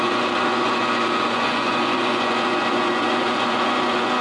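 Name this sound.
milling machine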